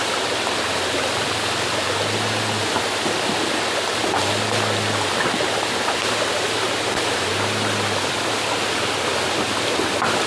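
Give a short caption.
Steady rushing hiss, like running water or wind, over which the Toyota Land Cruiser FZJ80's inline-six is faintly heard at low revs, swelling in short throttle blips as it crawls over boulders. A few sharp knocks.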